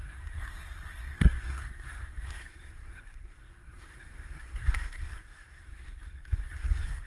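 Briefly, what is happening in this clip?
Skis hissing and scraping over packed snow at speed, with wind rumbling on a helmet-mounted action camera. A few sharp thumps stand out.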